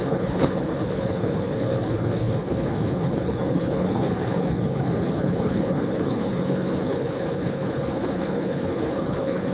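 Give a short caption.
Steady cabin noise inside an Embraer 190 at ground idle: its GE CF34-10E turbofan engines hum evenly with a few held tones.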